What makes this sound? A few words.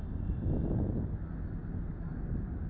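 wind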